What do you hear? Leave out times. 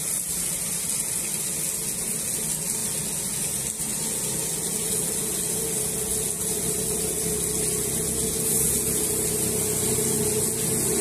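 Steady rain falling on a flooded street and puddles.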